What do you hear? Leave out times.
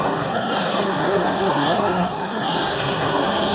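Industrial machinery running steadily: a continuous mechanical noise with a constant hum underneath.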